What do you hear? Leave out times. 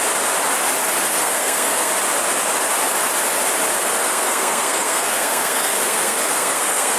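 Many air-resistance rowing ergometers being rowed at once, their fan flywheels making a steady whooshing rush of air.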